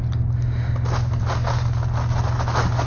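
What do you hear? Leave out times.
Graham crackers being picked up and handled, a faint run of small crackles and crunches, over a steady low hum.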